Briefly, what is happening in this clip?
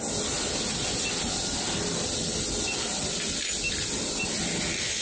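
Steady hiss and rumble of running injection molding machinery.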